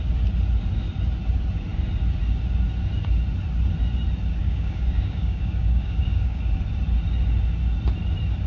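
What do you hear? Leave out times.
Steady low background rumble that does not change, with a faint thin hum above it.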